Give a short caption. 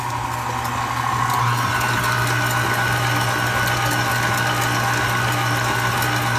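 KitchenAid Artisan stand mixer running steadily with a motor hum and whine, beating chocolate cake batter.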